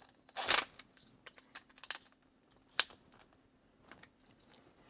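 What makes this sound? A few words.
drill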